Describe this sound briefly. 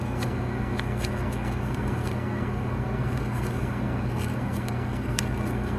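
Baseball cards being flipped and slid through the hands one by one.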